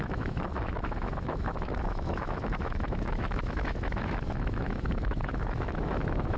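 Wind buffeting the microphone of a moving vehicle: a loud, steady rush, heaviest in the low end, with quick crackling gusts.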